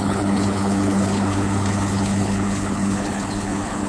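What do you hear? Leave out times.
A 3 HP three-phase electric lawn mower runs steadily as it is pushed through grass.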